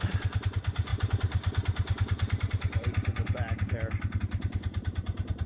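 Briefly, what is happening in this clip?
Polaris side-by-side's engine running steadily, a rapid even run of firing pulses heard from the cab.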